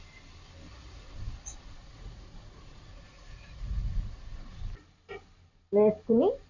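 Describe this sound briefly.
Chopped coriander leaves hitting hot oil in a metal pan.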